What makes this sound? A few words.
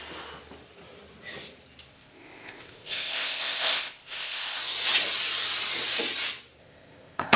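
compressed air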